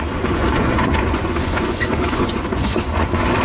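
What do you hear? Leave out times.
Wind rumbling against a cargo van's body, with rain pattering on the roof in scattered ticks.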